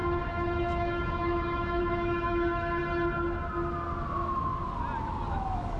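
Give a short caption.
Emergency vehicle siren wailing in slow rising and falling sweeps over city traffic noise.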